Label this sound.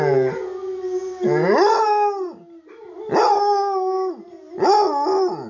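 dog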